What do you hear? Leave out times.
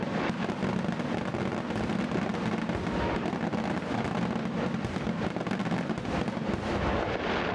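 Fireworks display in a dense barrage: aerial shells bursting and crackling in rapid, overlapping bangs that keep up without a break.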